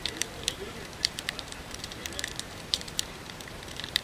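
Split-wood campfire crackling: faint, irregular sharp snaps and pops, about three a second.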